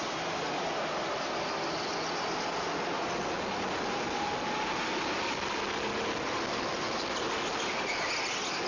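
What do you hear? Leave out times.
Go-kart engine running hard around the track, its note rising and falling repeatedly as it accelerates out of corners and slows into them, over a steady rushing noise.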